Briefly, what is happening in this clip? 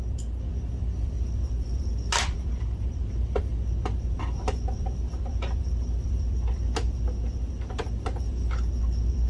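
Scattered clicks and light knocks of hands and a screwdriver working on a plastic projector case as its bottom screws are taken out and the case is tilted.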